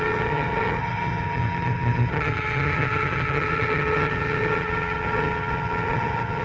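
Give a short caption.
Racing sport bike engine heard from onboard, running at high revs over a rush of wind.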